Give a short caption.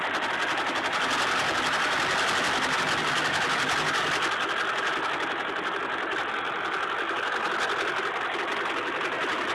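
Bridgeport vertical milling machine cutting 304 stainless steel with a 1-inch Iscar HM90 indexable cutter: a loud, steady machining drone with several held tones from the spindle and the cutter's teeth in the cut.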